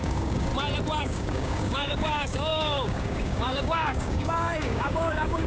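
Steady low wind and vehicle rumble on the microphone of a moving vehicle, with a voice talking loudly over it throughout.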